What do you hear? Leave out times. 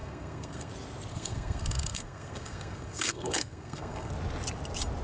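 Chef's knife filleting a lingcod on a wooden table: the blade scraping along the fish's flesh and bones.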